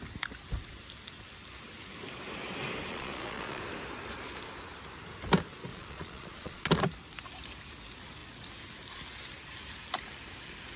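Diced potatoes, onion, garlic and pancetta sizzling steadily in butter and oil in a frying pan, with a few sharp knocks, the loudest two about five and a half and six and a half seconds in.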